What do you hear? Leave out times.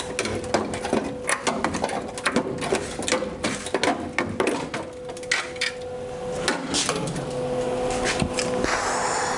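Loose sheet-metal clanking and rattling as a plasma-cut section of the rusted suspension pan is worked free and lifted out of the car body: many sharp, irregular knocks and taps over a steady background hum.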